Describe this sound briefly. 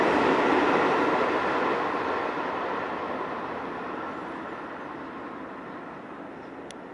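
Electric commuter train passing by.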